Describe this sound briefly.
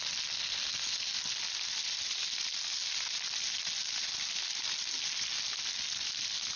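Food sizzling in a hot frying pan.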